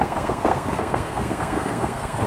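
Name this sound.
wind noise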